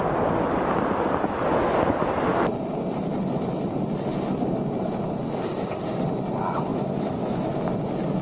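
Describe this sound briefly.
Hurricane-force wind and breaking storm-surge waves, a steady rushing roar with wind buffeting the microphone.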